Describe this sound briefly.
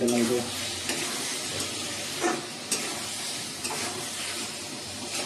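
Potato and paneer cubes frying in masala in a steel kadhai, sizzling as a steel spatula stirs them.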